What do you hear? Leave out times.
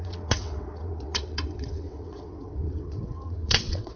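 Dry sticks and twigs being snapped and handled by hand: a series of sharp, irregular cracks.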